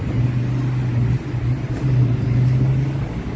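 A steady low mechanical hum, like a motor running, fading near the end.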